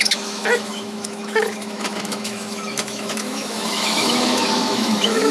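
A few light clinks of metal wastegate parts and tools handled on a workbench over a steady low hum, then a louder rushing noise building from about three and a half seconds in.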